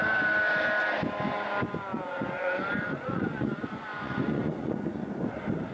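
Stand-up jet ski's two-stroke engine running hard, its whine dipping and rising several times as the rider carves turns, over wind buffeting the microphone.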